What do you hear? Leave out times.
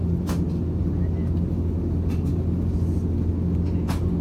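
Steady low drone inside the cabin of an Airbus A330neo on the ground, an even hum from the aircraft's engines and air systems, with a few faint clicks and faint cabin voices underneath.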